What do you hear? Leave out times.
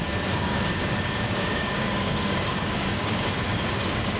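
Claas Lexion 8800 combine harvester running steadily under load while cutting wheat and unloading grain, with the tractor pulling the grain trailer alongside. An even, unchanging mechanical drone with several steady tones.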